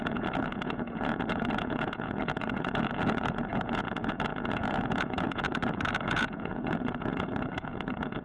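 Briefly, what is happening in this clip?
Loud, steady rushing of wind on the microphone and rattling of a bike-mounted camera as a mountain bike rolls over a dirt forest trail, with frequent small knocks from bumps in the track.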